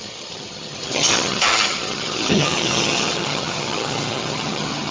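Two metallic clanks of tools a little over a second in, then a brief falling tone and a steady low machine hum in the workshop.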